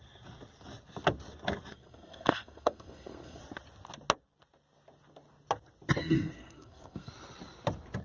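Screwdriver backing out plastic dash trim screws: irregular small clicks, taps and scrapes of the bit in the screw heads and against the plastic trim, with a brief silent gap about halfway through.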